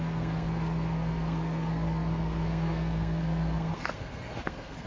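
A steady motor hum with a strong low drone cuts off abruptly about four seconds in. Quieter outdoor background follows, with a few short high chirps.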